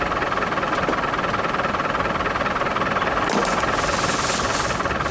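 A dart rifle fires once, a single sharp crack about three and a half seconds in, darting a lioness to sedate her. Under it a steady, low background hiss.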